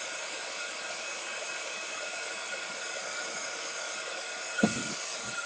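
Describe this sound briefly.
Craft heat gun running steadily, blowing hot air to dry wet ink: a continuous hiss of rushing air with a faint whine from its fan motor.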